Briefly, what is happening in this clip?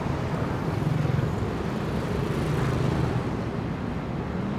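Busy road traffic: a steady wash of engine and tyre noise, swelling several times as vehicles pass close.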